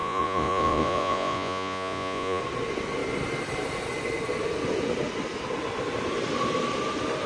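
NS Sprinter Lighttrain (SLT) electric multiple unit pulling away and accelerating: its traction drive whines in rising tones over the steady rumble of wheels on rail.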